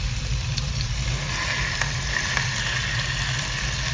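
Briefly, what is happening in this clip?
Salmon fillets sizzling in hot oil in a frying pan, laid in skin side down: a steady hiss with small crackling pops, over a low steady hum.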